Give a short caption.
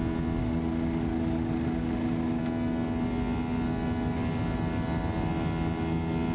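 Boeing 737-800's CFM56 engines at takeoff thrust, heard from the cabin over the wing: a loud, steady drone with several held tones, the engines' buzz, over a low runway rumble.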